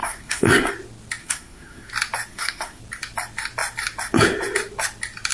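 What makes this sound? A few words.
glue gun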